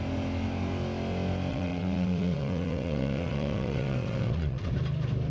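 Pickup truck engine running hard at high revs, pulling a weight-transfer sled. The revs dip briefly about four and a half seconds in, then pick back up.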